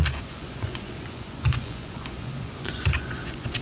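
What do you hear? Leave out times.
Button presses on a Casio fx-85GTX ClassWiz scientific calculator.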